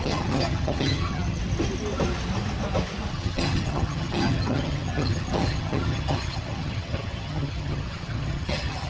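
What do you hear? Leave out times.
Indian Railways express passenger coach running at speed through a station yard, heard from the open doorway. A steady low rumble carries irregular sharp clacks as the wheels pass over rail joints and crossings.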